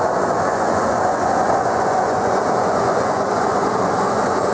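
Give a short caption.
Twin GE CF34-10E5 turbofans of an Embraer 195 airliner taxiing: a loud, steady rushing noise with a faint high whine above it.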